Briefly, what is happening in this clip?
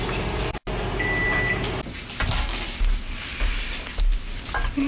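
Microwave oven running with a steady low hum.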